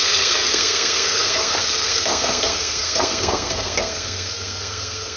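Wet onion-garlic-ginger paste frying in hot mustard oil in a pressure cooker: a loud sizzle that slowly dies down as the paste is stirred. A steel spoon clinks against the pot a few times in the middle.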